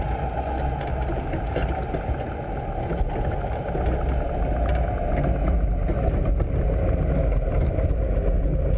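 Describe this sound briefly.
Muffled, steady underwater rumble picked up through a GoPro's waterproof housing inside a crab trap.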